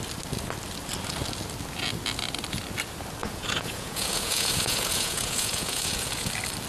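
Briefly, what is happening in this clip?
Campfire crackling.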